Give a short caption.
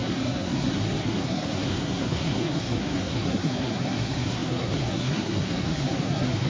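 Water rushing steadily down a concrete spillway channel at a lake-outlet flood-control dyke.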